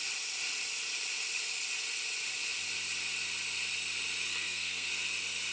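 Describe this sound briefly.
Tenya CUT 50 air-plasma cutter slicing through 6 mm steel plate in one long unbroken cut, the arc giving a steady loud hiss.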